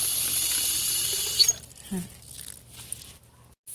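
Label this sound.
spray bottle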